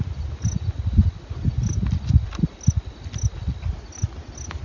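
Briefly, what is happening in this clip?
Crickets chirping in a regular high pulse over a low rumble.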